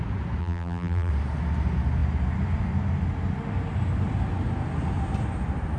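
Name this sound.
traffic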